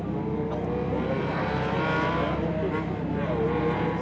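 Ferrari 512 TR's flat-twelve engine under acceleration as the car drives past on the track. The engine note climbs and is loudest about two seconds in, then rises again near the end as the car pulls away.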